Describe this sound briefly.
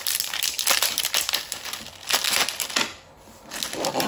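Plastic blister packaging of gumballs crinkling and tearing as it is opened by hand.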